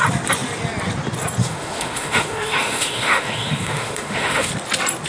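A dog and a possum facing off: scattered sharp clicks and knocks, with a few brief, faint vocal sounds about two to three seconds in.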